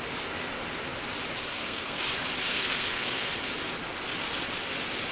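Dosa batter sizzling on a hot tawa as it is spread in circles with the bottom of a bowl. The hiss comes up just after the start and is loudest from about two to three and a half seconds in.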